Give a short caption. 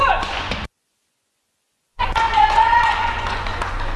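Badminton rally on an indoor court: sharp squeaks of players' shoes on the court floor and clicks of the shuttlecock being struck by rackets.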